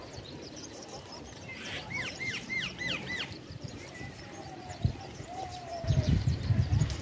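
A bird calls a quick run of about six short, arched high notes, over faint scattered chirps of other birds in the distance. A low rumbling noise comes in near the end.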